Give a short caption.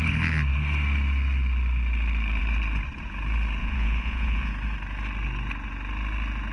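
Onboard sound of a YCF 125cc four-stroke pit bike engine running on the throttle, its note rising and falling through the corners.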